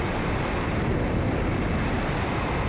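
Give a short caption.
Steady rush of wind noise on a sounding rocket's onboard camera microphone as it falls under its trailing drogue ballute, with short irregular flutters in the hiss.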